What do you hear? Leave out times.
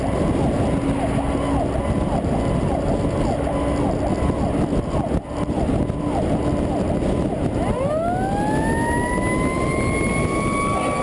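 Fire truck siren heard from the outside of the moving truck over heavy wind rush: its pitch sinks slowly through the first part.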